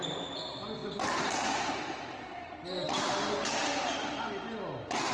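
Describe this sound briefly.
Frontenis rally.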